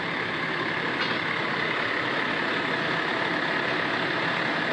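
Fire truck's diesel engine running steadily, heard close up with the cab tilted forward and the engine exposed.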